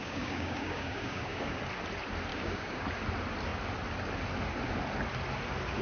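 Steady rushing of a shallow flowing river, with a low rumble underneath.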